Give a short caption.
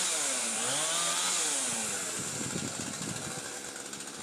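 Two-stroke gas chainsaw revving up again and again as it cuts fallen tree limbs, its engine speed rising and sagging with each cut and dropping back between them.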